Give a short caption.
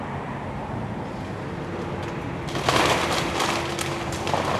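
A demolition excavator's diesel engine running steadily while the machine tears into the wooden building's roof and walls. There are two bouts of cracking, splintering timber and crashing debris.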